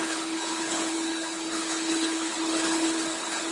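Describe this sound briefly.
Hoover Turbopower 2 upright vacuum cleaner running steadily on carpet, a motor hum and whine with rushing air, as it is pushed back and forth sucking up scraps of shredded paper.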